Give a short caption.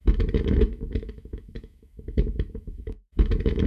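Close-miked candle-flame recording played back with its effects switched off: a low, fluttering rumble broken by sharp crackles and pops.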